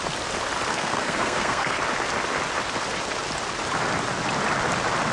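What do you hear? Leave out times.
Steady hiss of rain falling on a wet road.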